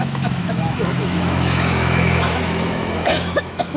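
A motor vehicle passing on the road, its engine noise swelling and fading about halfway through, under faint chatter. Two short sharp sounds near the end.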